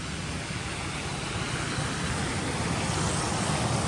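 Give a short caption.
Road traffic.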